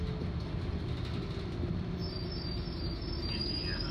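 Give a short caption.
Inside an RTS transit bus under way: steady diesel drone and road rumble, with a faint whine that rises and falls.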